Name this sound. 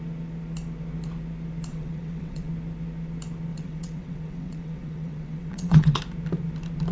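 computer keyboard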